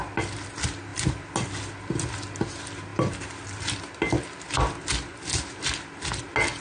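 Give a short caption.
Wooden spatula clacking against a ceramic plate in quick, irregular strokes as shredded cabbage and corn are stirred together with egg.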